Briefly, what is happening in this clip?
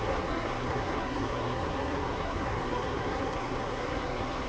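A vehicle's engine running steadily, an even hum that holds the same pitch throughout.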